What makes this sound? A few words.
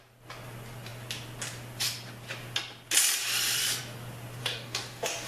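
power drill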